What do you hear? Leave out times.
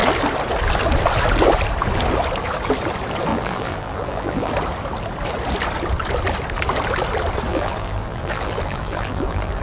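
Paintbrush with acrylic paint stroking and dabbing on paper: a run of irregular brushing sounds, some strokes louder than others.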